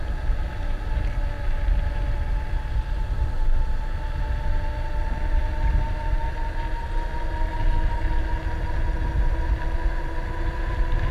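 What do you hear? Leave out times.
Electric bike motor whining steadily while riding.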